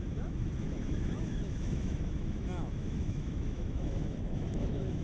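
Steady wind noise from airflow buffeting the camera's microphone in paraglider flight, with a few faint voice fragments.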